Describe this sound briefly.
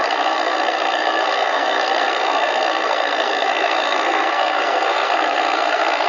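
Farm tractor engine running steadily while the tractor tills a flooded paddy on steel cage wheels, growing gradually louder as it comes closer.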